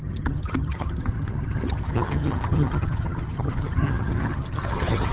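Wind buffeting the microphone over irregular splashing and sloshing of shallow water, where a hooked Australian salmon is thrashing at the surface on a fly line.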